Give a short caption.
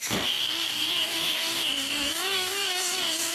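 Air-powered angle grinder with a 3-inch sanding disc grinding the edge of a rolled steel trim piece, to fit it to the channel.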